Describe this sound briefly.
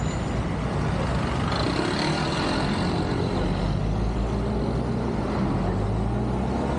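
City street traffic: buses and cars driving past.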